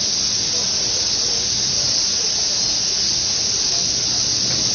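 Steady, unbroken droning of a summer cicada chorus, high-pitched and even, with a faint murmur of distant voices underneath.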